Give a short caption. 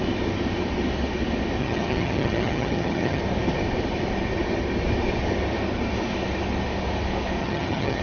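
Indian Railways LHB passenger coaches running at speed, heard from an open doorway: steady wheel rumble and clickety-clack over the rails.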